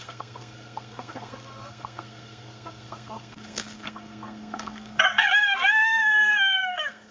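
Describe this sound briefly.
Chickens clucking with a few sharp clicks.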